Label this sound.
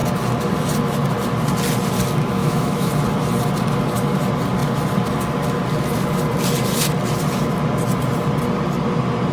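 tissue wiping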